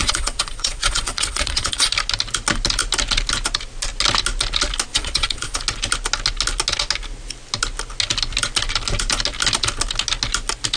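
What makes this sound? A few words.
computer keyboard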